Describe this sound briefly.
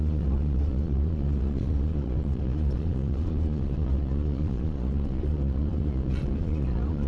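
Steady, loud cabin noise of an Airbus A320 rolling along the runway after touchdown: engine hum and the rumble of the wheels and airframe on the concrete.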